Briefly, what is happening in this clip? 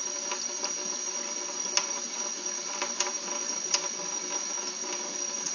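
Thin stream of water from a kitchen faucet running steadily into a stainless steel sink, with scattered sharp ticks throughout.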